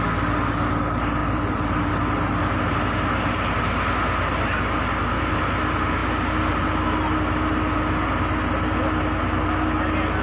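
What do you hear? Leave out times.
A bus heard from inside its cabin while driving on a rain-soaked road. The engine gives a steady hum with a whine, over a constant hiss of tyres on the wet surface.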